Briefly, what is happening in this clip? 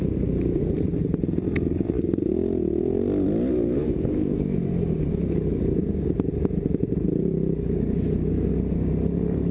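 Motocross bike engine heard close up from on the bike, revving up and down again and again as the rider accelerates and rolls off through the track's turns and straights. The sound is dull, with little above a low-mid range.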